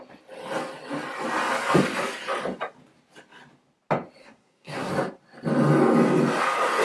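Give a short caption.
Small hand plane cutting a chamfer along the edge of softwood frame strips, after a few wooden knocks as the strips are handled.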